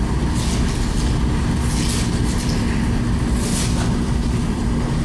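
Conference-room background noise: a steady low rumble with a faint steady hum. A few short rustles come through it.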